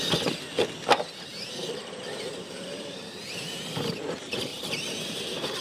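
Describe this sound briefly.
Electric radio-controlled monster trucks racing: a high motor and gear whine that rises and falls as they accelerate and slow, with sharp knocks as trucks land jumps.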